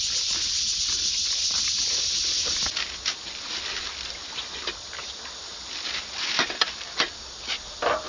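A steady, high-pitched insect chorus in grassland that cuts off about three seconds in. It is followed by scattered clicks and knocks and light water sounds as a metal tray of snails is dipped into river shallows to rinse them.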